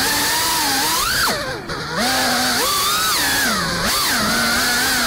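FPV racing quadcopter's brushless motors and propellers whining, the pitch swooping up and down with the throttle. The sound briefly drops away twice, near the start and about one and a half seconds in, as the throttle is chopped.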